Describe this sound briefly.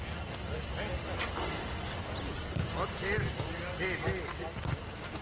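Footballs struck on a grass training pitch.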